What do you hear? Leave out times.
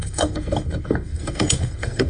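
Hands and tools working on fuel-filter hoses and fittings in a car engine bay.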